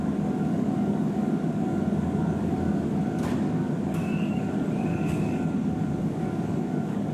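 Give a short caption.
Keihan electric train running with a steady low rumble and hum.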